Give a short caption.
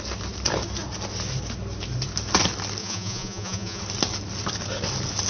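Cardboard shipping box handled and pulled open by hand: a handful of sharp knocks and rustles of cardboard over a steady background hum.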